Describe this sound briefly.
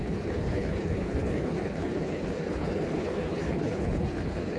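Wind buffeting the microphone at the seashore: a steady low rumble, with the wash of the sea beneath it.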